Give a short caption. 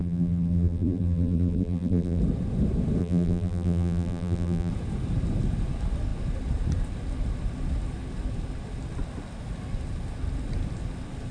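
Heavy rain pouring down onto wet paving, a steady hiss.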